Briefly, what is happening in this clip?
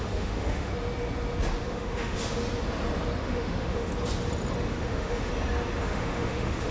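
Escalator running.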